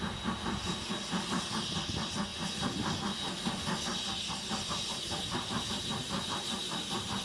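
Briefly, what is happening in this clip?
Steam locomotive C847 approaching and running past, its exhaust chuffing in a beat that quickens and grows louder.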